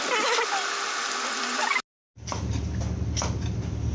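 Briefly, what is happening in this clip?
Chicken pieces bubbling in a stainless steel pot on an induction hob, with a steady sizzling hiss and metal tongs clicking against the pot.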